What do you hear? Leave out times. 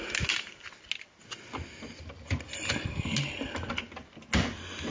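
Scattered plastic clicks and rustling from handling an Efergy clip-on current sensor clamp as it is fitted around a main supply wire in a breaker panel.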